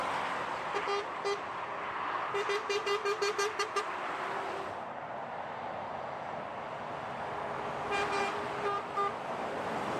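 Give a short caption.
Lorries and cars passing at speed, with the steady hiss of tyres rising and falling as each goes by. Vehicle horns toot several times over the traffic.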